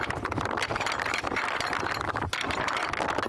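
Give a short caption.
Loose rock rubble clattering, clinking and scraping as stones are shifted and pried with a hand tool and stepped on, with a few brief pauses.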